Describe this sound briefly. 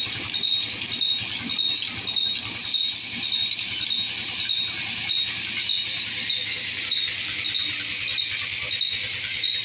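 Large belt-driven band saw running and cutting logs: a steady high-pitched hiss and whine with a regular high pulse over it.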